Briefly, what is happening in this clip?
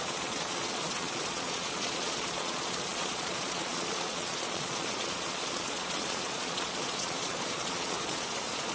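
Steady rain falling, a dense, even patter of drops that keeps up without a break.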